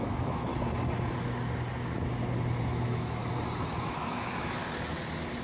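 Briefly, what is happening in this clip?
CrossCountry Class 170 Turbostar diesel multiple unit moving slowly past along the platform, its underfloor diesel engines running with a steady low hum over the rumble of the train.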